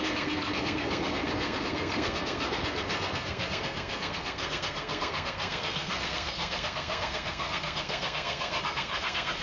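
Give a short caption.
Passenger carriages of a train hauled by steam locomotive 3830 rolling past, with a rapid clickety-clack of wheels over rail joints that slowly fades as the train draws away.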